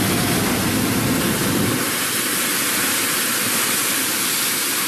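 Hot air balloon's propane burner firing with a steady roar. The low rumble drops away about two seconds in, leaving a steady hiss.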